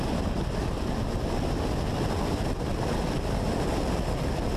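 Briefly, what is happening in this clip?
Car driving on a country road, heard from a camera mounted on its side.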